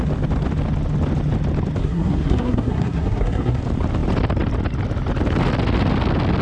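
Bass boats running at speed on open water: a steady outboard engine drone under wind buffeting the microphone and water rushing past the hull. The engine hum fades about two and a half seconds in and a rushing hiss grows louder about halfway through.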